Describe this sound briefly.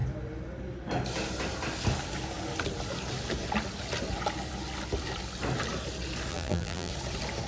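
Tap water from a spray head running into a stainless steel bowl while hands rub and rinse pork stomach in it, with small splashes.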